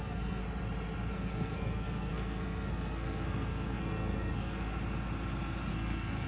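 Kubota DC-70 combine harvester's diesel engine running steadily under load as the bogged tracked machine tries to crawl out of the mud.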